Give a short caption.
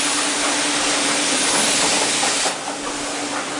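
Car wash's clear-panel high-speed roll-up door closing.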